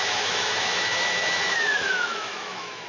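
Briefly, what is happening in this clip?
Canister vacuum cleaner running with a steady high whine over its rushing air.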